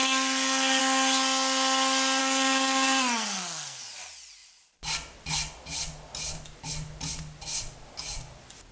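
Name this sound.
sander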